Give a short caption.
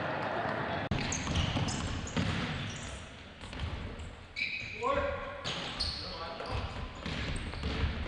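Basketball game in a gym: the ball bouncing on the court floor, sneakers squeaking and players' indistinct voices.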